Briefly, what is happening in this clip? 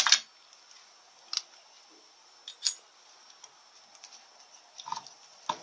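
Steel automatic-transmission clutch drum, hub and clutch plates clinking and rattling as they are handled and set down.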